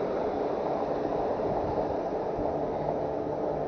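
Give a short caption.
Steady rushing of wind and tyre noise from an e-bike being ridden along a road, with a faint steady hum underneath.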